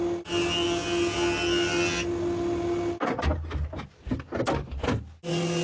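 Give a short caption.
Hammer A3-31 combination jointer-planer running steadily while ash boards are fed over the cutterhead, the tone shifting as each board passes.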